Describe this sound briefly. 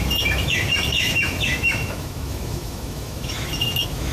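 Small birds chirping in short, high bursts.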